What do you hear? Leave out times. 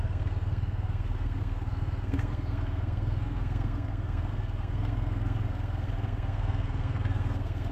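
A motorcycle engine running at a steady pace as it is ridden along a rough dirt road, a low drone with a few knocks from the bumps.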